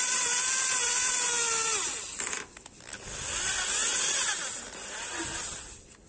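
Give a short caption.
Electric drill spinning a smoking pipe held in its chuck while used hook-and-loop sandpaper backing is pressed against it for polishing.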